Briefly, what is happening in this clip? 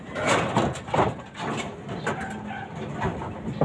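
Young racing pigeons moving about in a wire-mesh loft as they are taken out by hand, with irregular bursts of rustling and clatter.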